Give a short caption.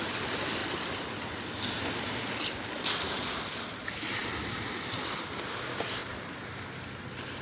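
Sea surf washing on a shore: a steady rushing that swells and eases slowly.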